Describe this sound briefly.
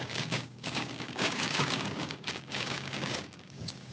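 Irregular rustling and crackling of parts being handled, over a faint low hum.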